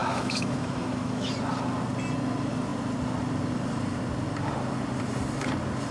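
Motor vehicle engine idling with a steady low hum, with a couple of brief clicks.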